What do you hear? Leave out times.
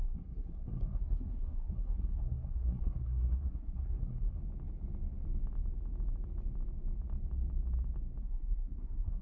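2021 GMC Sierra X31 pickup driving on a sandy dirt road: a steady low rumble of engine and tyres.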